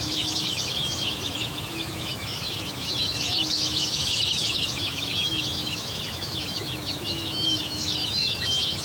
Tall Grass Prairie - Birds singing in the countryside, Oklahoma, USA
Early morning birds singing in the tall-grass prairie reserve in Oklahoma, USA. Sound recorded by a MS setup Schoeps CCM41+CCM8 Sound Devices 788T recorder with CL8 MS is encoded in STEREO Left-Right recorded in may 2013 in Oklahoma (close to Pawhuska), USA.
11 May 2013